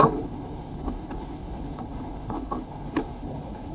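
Handling noise from a plastic vehicle interface and its cables: one sharp click just after the start, then a few fainter clicks and knocks.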